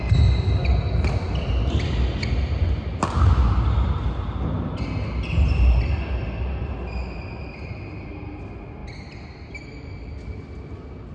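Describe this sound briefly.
Badminton rackets striking shuttlecocks on several courts, with short high shoe squeaks on the court mats.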